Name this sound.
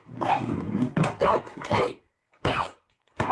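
human voice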